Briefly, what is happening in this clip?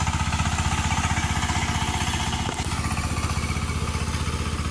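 Sifang 25 hp power tiller's single-cylinder diesel engine running steadily under load while its rotary tiller works a flooded paddy field.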